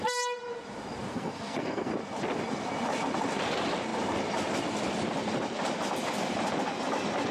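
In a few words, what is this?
diesel train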